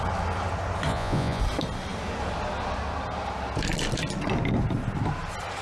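Handling noises: scattered clicks and knocks as the cord and the open plastic housing of a Milwaukee angle grinder are moved about on a work mat, with a busier run of knocks about three and a half to four and a half seconds in.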